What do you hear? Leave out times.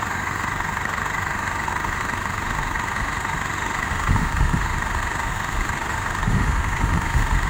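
Diesel engine of an ACE 12XW mobile crane running steadily at a constant pitch while it holds a log being loaded.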